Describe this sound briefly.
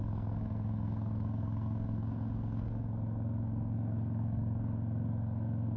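2001 Harley-Davidson Road King's Twin Cam 88 V-twin engine running steadily under way.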